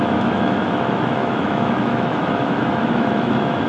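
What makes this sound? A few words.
drone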